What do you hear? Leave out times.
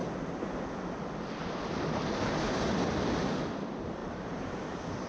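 Small ocean waves breaking close by and washing up onto the sand.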